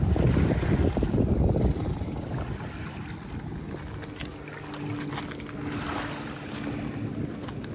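Wind buffeting the microphone for the first couple of seconds, then easing. A distant motorboat engine drones steadily from about halfway through, with light clicks of small waves lapping on the pebble shore.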